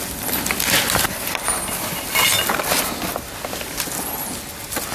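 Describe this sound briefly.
Irregular knocks, clinks and scrapes of an iron digging bar and shovel working crumbly rock in a mine gallery.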